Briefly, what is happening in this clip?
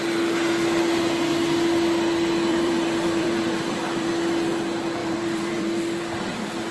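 RA 660 NAVI robotic floor scrubber-dryer running as it drives across a tile floor: a steady motor and suction hum, carrying one constant tone over an even whoosh.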